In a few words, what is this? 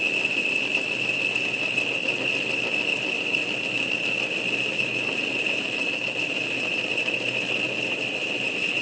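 lathe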